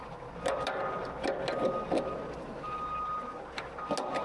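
Diesel truck engine idling, with a backup alarm beeping repeatedly and several sharp metallic clicks and clanks.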